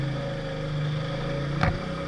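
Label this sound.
motorcycle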